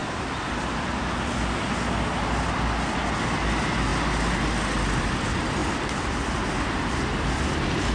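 Outdoor ambience of wind and distant road traffic: a steady hiss with wind rumbling on the microphone, growing gradually stronger, with a heavier gust near the end.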